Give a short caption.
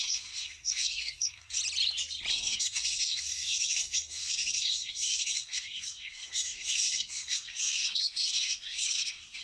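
Budgerigars chattering continuously: a dense, unbroken stream of high chirps.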